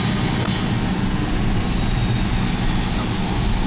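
A single sharp strike, about two-thirds of a second in, as a 54-degree wedge hits the sand and ball on a greenside bunker shot, over a steady low background rumble.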